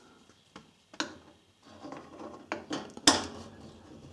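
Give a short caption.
Screwdriver working the terminal screws on an electric cooker's connection block, undoing the supply cable: scattered small clicks and scrapes of metal and plastic.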